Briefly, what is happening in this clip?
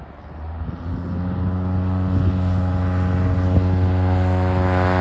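Cessna 170B's piston engine and propeller at takeoff power on the runway roll.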